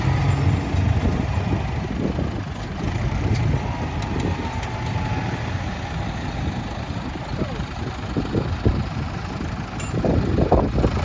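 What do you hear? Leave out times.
Diesel engines of a Massey Ferguson 188 and a New Holland T480 tractor pulling against each other through a tow strap.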